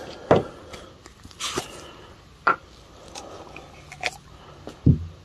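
A few sharp knocks and clicks as tubes and parts are picked up and set down on a wooden workbench. There is a short rustle about one and a half seconds in and a heavier thump near the end.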